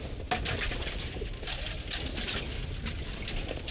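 Scattered clicks and knocks of an ice fishing rod and gear being handled, with one sharp knock about half a second in, over a steady low hum.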